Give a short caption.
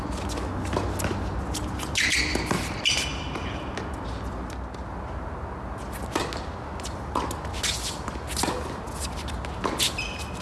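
Tennis rally on a hard court.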